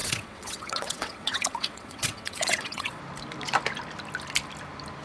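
Water splashing and dripping as hands rub and turn sea mushrooms in a metal bowl of water, with small irregular splashes and drips throughout.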